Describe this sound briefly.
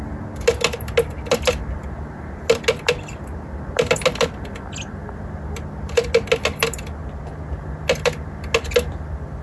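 A small bird pecking at a pickup truck's side window glass.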